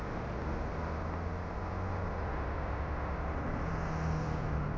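Busy city street traffic: a steady low drone of vehicle engines, buses, cars and scooters, over road noise.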